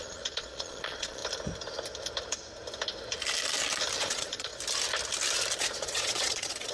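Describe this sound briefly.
Recorded fireplace sound of burning logs: irregular sharp pops and snaps over a low steady hum.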